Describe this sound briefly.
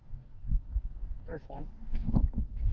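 Low, uneven rumble of wind buffeting a body-worn camera's microphone, with water lapping against a fishing boat.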